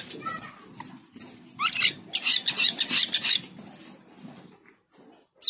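Asian glossy starling calling. A couple of thin, high whistles come first, then a quick run of harsh, chattering notes, and one loud squeaky note near the end.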